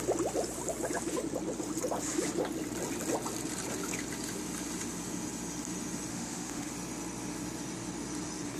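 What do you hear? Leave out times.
Berkeley pump running with a steady hum while water gurgles and rushes through the plumbing with a dense crackle of bubbles.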